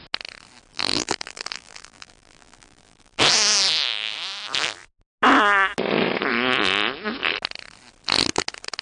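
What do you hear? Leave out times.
A series of farts, some short and some drawn out, each a buzzing tone that wavers in pitch.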